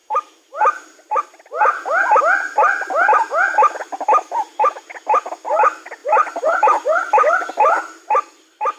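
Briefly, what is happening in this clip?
White-breasted waterhen calling.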